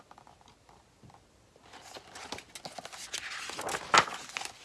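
Pages of a hardcover picture book being turned by hand: faint light clicks, then a paper rustle that builds through the second half, with a sharp flap of the page a little after four seconds in.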